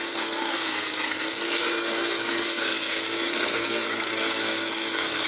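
Walk-behind soil-scraping weeder's 7 HP four-stroke petrol engine running steadily under load as its gearbox drives the machine forward and its rotary blades scrape weeds and topsoil down to bare ground.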